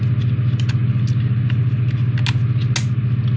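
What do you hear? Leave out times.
Small plastic clicks and taps as the battery cover is fitted back onto a replica Comlock handset.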